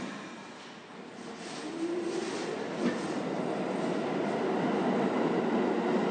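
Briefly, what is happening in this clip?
R46 subway train pulling out of the station and running past: a short rising motor whine as it starts.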